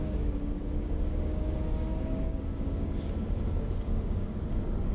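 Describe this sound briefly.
Interior noise on the upper deck of a moving Wright Gemini double-decker bus on a Volvo B7TL chassis. Its diesel engine and drivetrain give a loud, steady low rumble, and a droning tone rises and falls as the bus changes speed.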